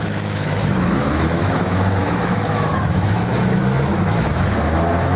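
Several demolition derby cars' engines running loud and revving together as the wrecked cars shove against one another.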